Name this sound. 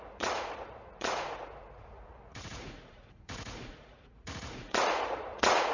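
gunshot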